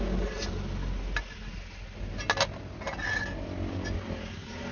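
Metal objects clinking and knocking in a workshop, about five separate sharp knocks, one of them a quick double and one ringing briefly, over a low rumble that fades after the first second and a half.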